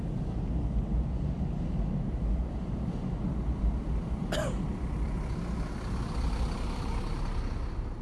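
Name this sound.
traffic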